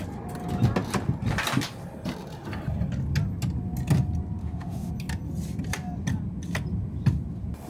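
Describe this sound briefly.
Irregular clicks and knocks of an airliner seat's plastic storage-compartment lids being opened and handled, over the steady low drone of the aircraft cabin.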